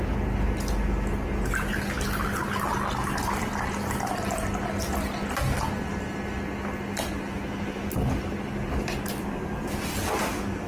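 Liquid poured from a stainless-steel electric kettle into a glass bowl: a gurgling, splashing stream whose pitch wavers and falls from about one and a half seconds in to about five. A sharp clink follows about five and a half seconds in, and a softer knock a little over two seconds later.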